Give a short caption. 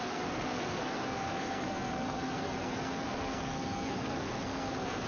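FPV quadcopter's brushless motors and propellers heard through its onboard camera: a steady motor whine under loud rushing noise.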